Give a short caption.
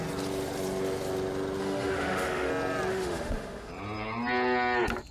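Cattle mooing: two long, drawn-out moos.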